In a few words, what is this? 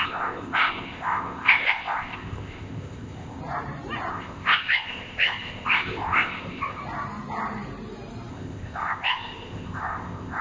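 dog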